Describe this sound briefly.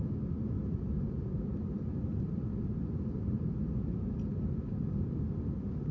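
Steady low rumble inside the cabin of an Airbus A321-231 airliner: the noise of its IAE V2500 jet engines and airflow heard from a window seat, with a faint steady hum above it.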